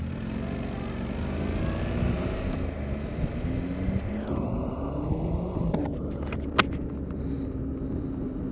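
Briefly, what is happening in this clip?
Motorcycle engine heard from the rider's seat, running steadily at low speed.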